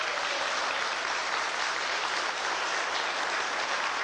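A room full of people applauding, dense and steady clapping.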